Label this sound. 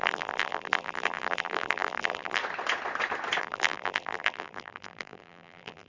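applause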